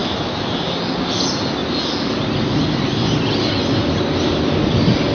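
Outdoor ambience: birds chirping now and then over a steady background noise.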